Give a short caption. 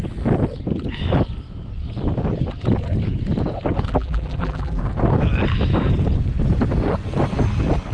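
Wind buffeting the microphone of a camera on a moving bicycle: a loud, gusting low rumble.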